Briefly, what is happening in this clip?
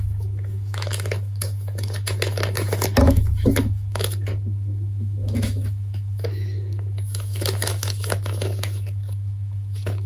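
Small clear plastic parts bags of a Lego light kit crinkling and rustling as they are handled.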